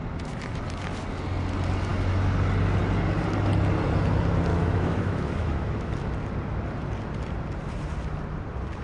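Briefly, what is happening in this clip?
Road traffic running steadily.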